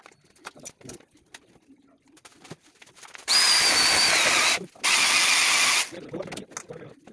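Handheld electric drill run in two bursts of about a second each with a short gap between, its motor giving a steady high whine; light knocks of tools and wood around them.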